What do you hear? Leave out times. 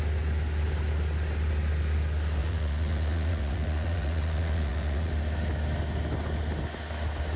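Cessna 172's piston engine and propeller running steadily in cruise flight, heard from inside the cockpit as a loud, even, low drone.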